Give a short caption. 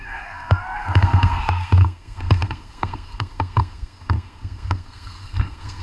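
Handling noises from a snowmobile stuck in deep snow being worked free by hand: scattered knocks, scrapes and crunching snow over a rough low rumble.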